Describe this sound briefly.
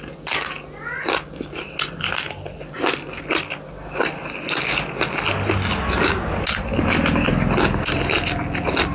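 Close-miked crunching bites and chewing as a person eats raw vegetables and crispy fried chicken by hand, with many sharp separate crunches.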